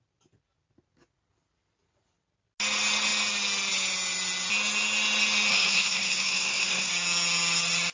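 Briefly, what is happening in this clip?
Rotary tool with a thin cut-off disc cutting through a metal strip held in a vise.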